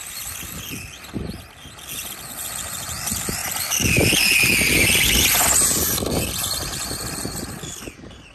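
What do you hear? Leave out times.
A 1/4-scale SkyRC SR5 RC dirt bike's electric motor whining as the bike rides over dirt.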